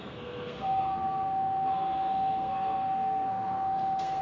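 E2 series Shinkansen horn sounding one long, steady note, starting about a second in and held. It is the warning given as the train pulls out.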